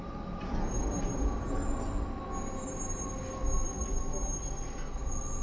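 Gornergrat Railway electric rack train running, a steady low rumble with a thin, steady high-pitched whine over it.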